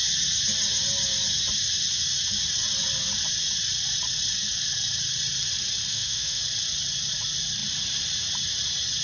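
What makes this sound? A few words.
insects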